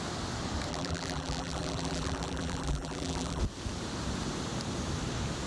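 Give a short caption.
Hurricane wind rushing over the camcorder microphone.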